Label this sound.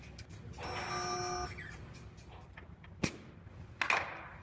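spot welder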